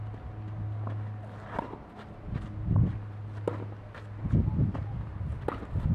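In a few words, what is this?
tennis ball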